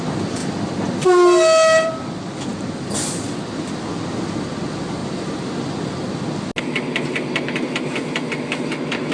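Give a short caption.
Train cab on the move: steady low running rumble from the track.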